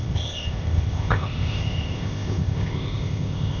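Steady low rumble of street traffic, with one brief knock about a second in.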